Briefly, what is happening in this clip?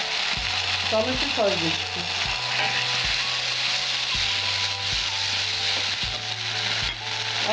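Chopped onion and capsicum sizzling steadily in hot oil in an aluminium kadai, stirred with a wooden spatula.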